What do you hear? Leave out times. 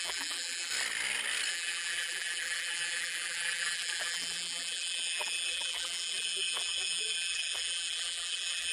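Zip line trolley's pulley wheels running fast along the steel cable: a loud, steady whir with faint scattered clicks.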